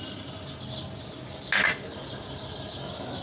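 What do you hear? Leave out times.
Scattered clinks and knocks of a spoon and small containers against a glass bowl on a kitchen counter.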